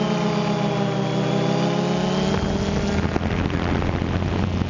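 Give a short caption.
FPV drone's electric motors and propellers running steadily, heard close up from the camera on board.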